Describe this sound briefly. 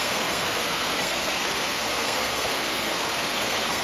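Small waterfall splashing down stepped rock ledges into a fast-flowing creek: a steady, unbroken rush of falling water.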